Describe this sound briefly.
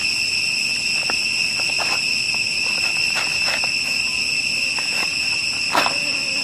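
Steady high-pitched chorus of insects droning without a break, with a few sharp clicks and knocks scattered through.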